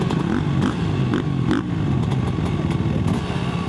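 Several motocross bike engines revving at once, their pitch rising and falling and overlapping, with a few short sharp clacks.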